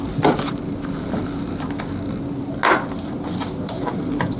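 Plastic Blu-ray cases being handled: a faint click about half a second in, then one sharp plastic clack a little before three seconds, followed by a few light ticks.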